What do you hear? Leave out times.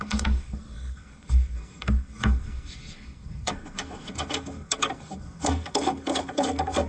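A ratchet wrench clicking in short runs.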